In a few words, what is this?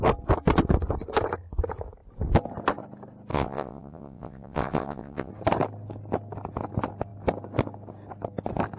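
camera handling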